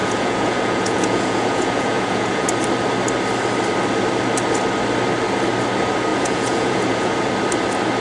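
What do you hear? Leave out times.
Steady whirr of a small electric fan running with a constant high whine, and faint scattered light clicks from a metal tool scraping at a phone board part.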